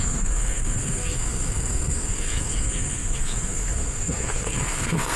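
A steady, high-pitched chorus of insects shrilling in the streamside vegetation, with a burst of rustling near the end.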